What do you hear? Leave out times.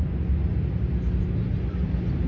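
Steady low rumble of open-air background noise, strongest in the deep bass, with no distinct event standing out.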